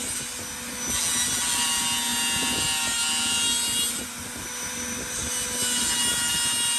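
Power grinder running under load, cutting down the metal mounting flange of a 10-inch mid-bass woofer so it will fit the speaker ring. It holds a steady high whine, with the level dipping for a second or so midway as the cut eases.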